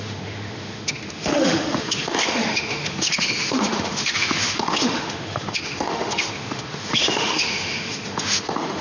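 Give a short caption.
Tennis rally on a hard court.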